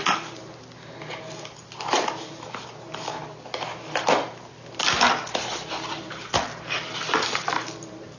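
Small cardboard watch box and its wrapping being handled and opened, with scattered clicks, taps and knocks as the watch is taken out.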